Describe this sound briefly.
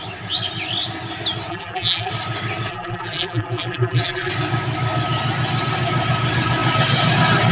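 Diesel engines of a WDG6G-led freight locomotive consist, a deep pulsing drone growing steadily louder as the train approaches at speed.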